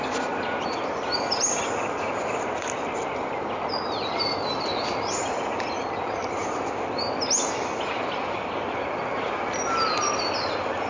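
Short high bird chirps every few seconds over a steady low outdoor hiss, with a few faint clicks and rustles of the camera being handled among leaves and twigs.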